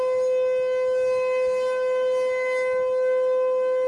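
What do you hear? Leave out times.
American Signal T-128 electromechanical rotating siren sounding a steady, unwavering tone, the full-alert signal. Its horn turns on its mount, so the loudness dips slightly now and then as the horn sweeps round.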